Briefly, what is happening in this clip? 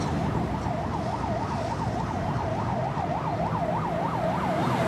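City street traffic with an ambulance siren in a fast rising-and-falling warble.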